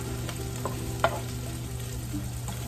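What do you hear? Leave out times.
Sliced onion and garlic frying in oil in a nonstick wok, a steady sizzle.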